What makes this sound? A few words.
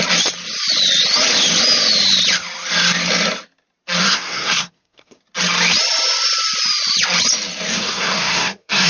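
electric drill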